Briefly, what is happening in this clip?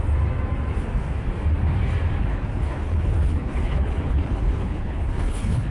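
Wind buffeting the camera's microphone, an uneven low rumble that rises and falls throughout, over faint outdoor city ambience.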